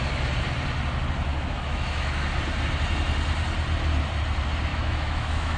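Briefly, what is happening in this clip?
Diesel engine of a semi-truck tractor-trailer running as the rig pulls slowly through.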